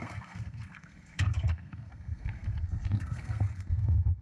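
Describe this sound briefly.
Small wooden fishing boat under way on a river: water splashing and gurgling around the hull and in the leaking bottom, with scattered knocks of wood. An uneven low rumble comes and goes throughout.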